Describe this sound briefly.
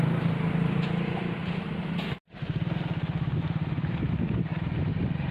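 Motorcycle engine running steadily while riding, with wind and road hiss on the microphone, in clips cut together.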